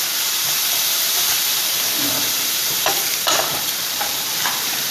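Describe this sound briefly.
Shrimp frying in oil in a wok on a gas burner.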